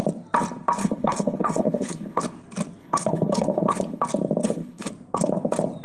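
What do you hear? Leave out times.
Long wooden pestle pounding and grinding a wet mint, green chilli and onion chutney in a terracotta clay pot, to make the chutney.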